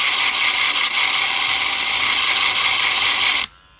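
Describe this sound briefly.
Rotary tool with a small cut-off disc grinding a slot into the head of a stripped M.2 SSD screw.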